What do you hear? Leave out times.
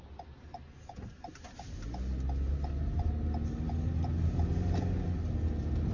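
Inside a car.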